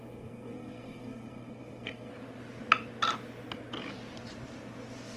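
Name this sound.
object handling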